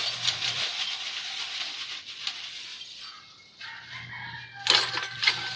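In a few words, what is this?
rooster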